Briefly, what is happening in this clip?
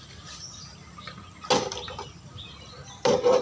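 Irregular splashes and sloshes in shallow muddy pond water, coming in short sharp clusters with quiet gaps, as a man works in the water with basins and a long pole.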